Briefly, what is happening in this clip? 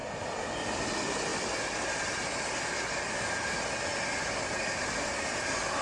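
Passenger train passing at speed.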